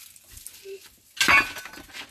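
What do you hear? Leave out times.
Picks and mattocks striking stony, rocky ground while digging.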